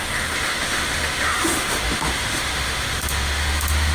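Clicks of a computer mouse and keyboard over a steady low hum: one sharper click a little past halfway, then a quick run of small clicks near the end.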